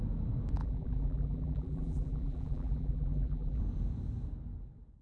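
Steady low rumble of road and engine noise inside a moving car, fading out near the end.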